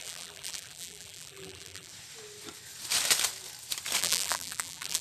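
Dry leaf litter and brush crackling and rustling as it is pushed through and grabbed at, with loud bursts about three seconds in and again a second later.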